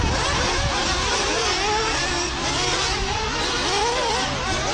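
Several 1/8-scale nitro RC buggy engines running flat out around a dirt track, their high whine rising and falling over and over as the buggies accelerate and brake.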